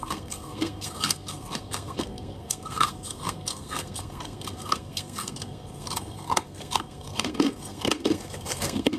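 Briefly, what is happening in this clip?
Crushed ice being bitten and chewed close to the microphone: dense, irregular crunching and cracking.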